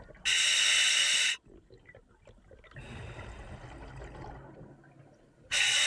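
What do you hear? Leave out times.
Scuba diver breathing through the regulator of a full face mask.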